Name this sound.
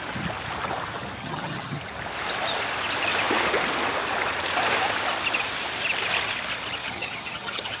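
water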